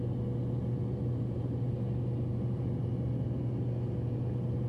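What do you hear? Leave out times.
Jet airliner cabin noise in flight: the engines and rushing air make a steady, unchanging drone with a strong low hum and a couple of faint steady tones.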